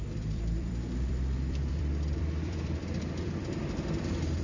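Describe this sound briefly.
Car engine and road rumble heard from inside the cabin while driving.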